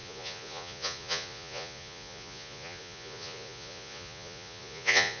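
A dog eating: faint, irregular clicks, with the loudest one near the end.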